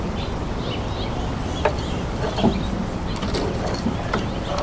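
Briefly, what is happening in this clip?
Outdoor ambience.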